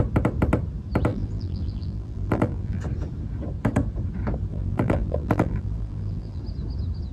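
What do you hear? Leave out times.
A run of light, irregular clicks from fingers pressing the buttons on the Rivian R1T's built-in air compressor panel to set the target tyre pressure down; the compressor itself is not running. Faint bird chirps in the background.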